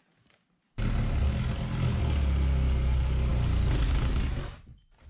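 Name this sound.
power tool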